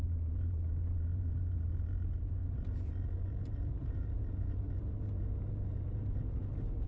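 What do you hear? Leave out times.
A car engine running as the car drives: a steady low rumble whose pitch shifts a little up and down along the way.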